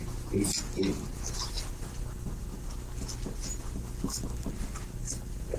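Dry-erase marker writing on a whiteboard: faint scattered squeaks and ticks of the felt tip on the board, with two louder taps about a second in.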